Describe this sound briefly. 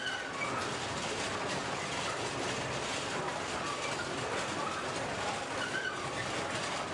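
Traditional olive mill's stone rollers turning in their stone basin, driven by a vertical shaft and overhead gearing: a steady clatter and rumble of machinery with short high squeaks now and then.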